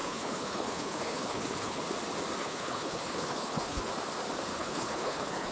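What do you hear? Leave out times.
Steady rush of a rainforest creek running over a shallow riffle of rapids.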